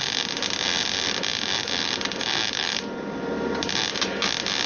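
Electric arc welding on a snowblower frame: the arc crackles steadily for about three seconds, stops, then is struck again about a second later in a few short, broken runs.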